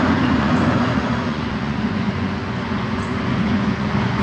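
A vehicle engine running steadily, a low, even hum with street noise.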